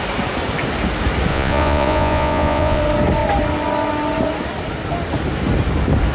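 Diesel locomotive's air horn sounding one steady chord for about three seconds, starting about one and a half seconds in, over the running rumble of the train. The locomotive is Pakistan Railways GMU-15 number 4801.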